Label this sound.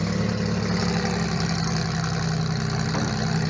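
car engine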